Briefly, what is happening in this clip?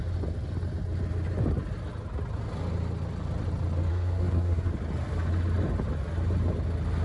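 Mercedes engine in a converted GAZ-63 off-road truck running with a steady low drone as the truck creeps along.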